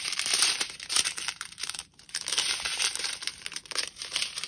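Small clear plastic bags of diamond-painting drills crinkling as they are handled and shuffled from hand to hand. There is a brief pause about two seconds in.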